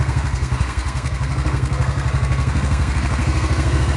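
Motorcycle engine running steadily with an even, rapid pulse as the bike is ridden slowly, heard from the rider's seat.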